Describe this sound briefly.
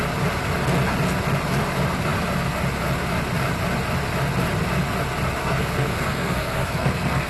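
Railroad track speeder (motorcar) travelling along the rails, heard from inside its cab: a steady, loud low drone of its engine and running gear.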